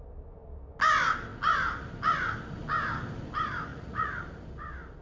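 A bird giving a series of about eight harsh cawing calls, a little under two a second, each falling in pitch and each fainter than the last, starting about a second in. A faint low hum runs underneath.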